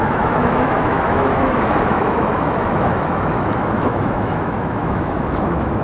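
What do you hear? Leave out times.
Busy road traffic: a steady wash of passing vehicles.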